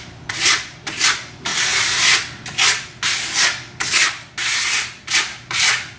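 Hand trowel spreading and scraping tinted QuarryStone textured plaster across a board, about ten quick rasping strokes, two of them longer drags.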